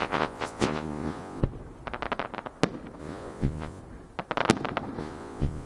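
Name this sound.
fireworks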